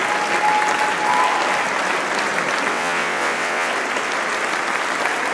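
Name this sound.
applause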